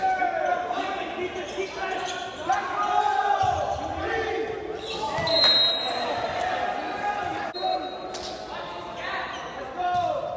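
Players and onlookers shouting and calling during a volleyball rally in a gymnasium, with a few sharp smacks of the ball being hit. The hall gives everything a strong echo.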